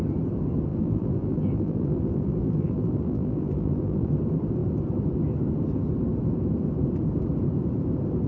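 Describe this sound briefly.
Steady low rumble of cabin noise inside an Airbus A320 in flight: the engines and the air rushing past the fuselage, even and unchanging throughout.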